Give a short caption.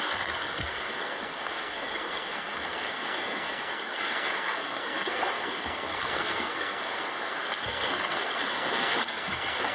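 Rapids on the Little Wolf River: fast water rushing and splashing in a steady wash, with a few faint knocks.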